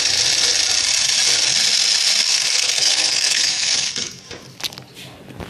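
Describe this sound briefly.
Battery-powered toy Thomas the Tank Engine's motor running with a steady whir, its wheels spinning freely off the track.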